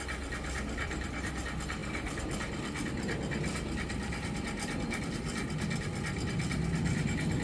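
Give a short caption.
Machinery running steadily with a fast mechanical rattle of clicks over a low hum.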